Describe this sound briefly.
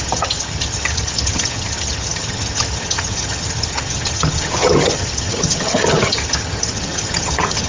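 Eggs sizzling steadily in hot bacon grease in an electric frying pan. Now and then a spatula scrapes and taps against the aluminium pan as the eggs are moved.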